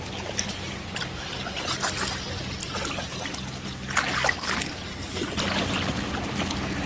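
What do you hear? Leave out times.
Kayak paddling: the paddle splashes and water laps against the hull, over a steady low rumble of wind on the microphone.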